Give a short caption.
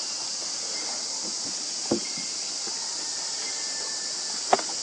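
Steady high-pitched chorus of insects.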